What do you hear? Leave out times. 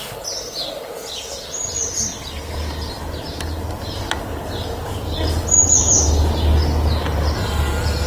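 Small songbirds chirping and singing repeatedly over steady outdoor background noise.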